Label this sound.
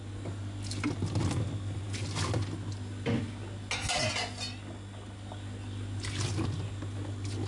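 pot and water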